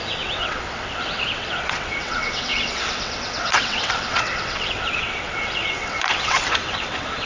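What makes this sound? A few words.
outdoor ambience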